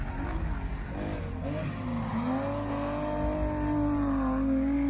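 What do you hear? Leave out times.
Hillclimb race car engines at high revs.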